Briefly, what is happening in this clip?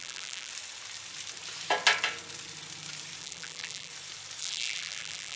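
Eggs sizzling as they fry in grease on a hot Royal Gourmet 36-inch gas flat-top griddle.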